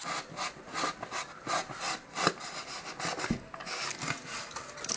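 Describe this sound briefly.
Utility knife blade sawing through a polystyrene foam ice box lid: continual scraping and squeaking of the blade in the foam.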